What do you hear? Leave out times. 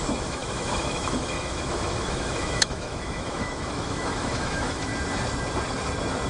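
Narrow-gauge train carriage running along the track, heard from its open window: a steady rumble and hiss.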